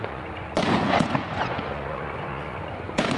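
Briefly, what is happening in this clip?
A 64-shot fireworks cake firing one shot at a time.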